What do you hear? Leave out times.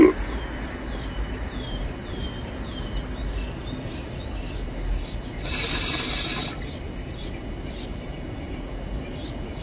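Hit from an 18-inch glass beaker bong.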